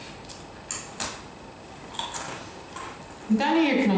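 A few small, sharp clicks and light rustling as picnic food and its wrappings are handled. A voice starts near the end.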